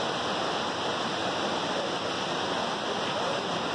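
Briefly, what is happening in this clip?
Tall waterfall pouring down a cliff onto rocks: a steady, loud rush of falling water.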